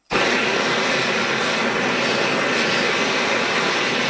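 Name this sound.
gas torch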